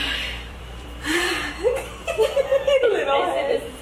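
Several women chuckling and laughing, a few short laughs one after another, mixed with a little half-spoken voice.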